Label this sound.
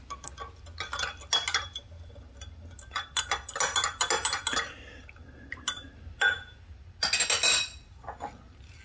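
spoon stirring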